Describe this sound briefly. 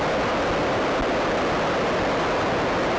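Flooded river in spate, fast brown water rushing past trees and over the banks: a very loud, steady rushing noise without a break.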